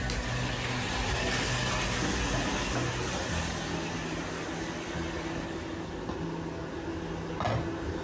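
Steady rushing background noise, then near the end one loud metal clank, the lid coming off a steel pot of boiling chicken.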